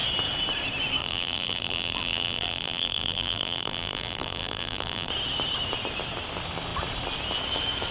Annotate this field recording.
Sand Island ... Midway Atoll ... open lavalier mics ... bird calls ... laysan albatross ... white terns ... black noddy ... bonin petrels ... canaries ... background noise ...